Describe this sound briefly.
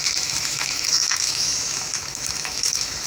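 An egg frying in a stainless steel pan.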